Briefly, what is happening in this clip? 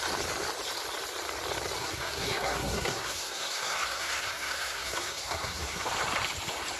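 Skis sliding over groomed snow, a steady noisy scrape that swells and eases, with wind rumbling on the microphone.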